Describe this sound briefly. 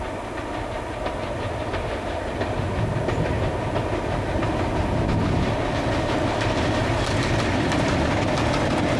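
Class 47 diesel locomotive hauling a passenger train on approach, its engine rumble growing steadily louder.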